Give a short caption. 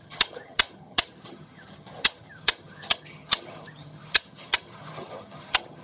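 Hand hammer chipping at a concrete floor.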